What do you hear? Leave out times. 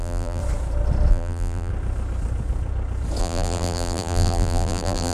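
Tractor engine running steadily under a tractor-mounted reaper-binder.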